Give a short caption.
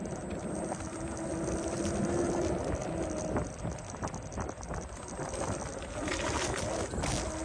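Segway-Ninebot F40 electric scooter riding over brick pavers: a steady rumble and rattle of the tyres and frame on the bricks.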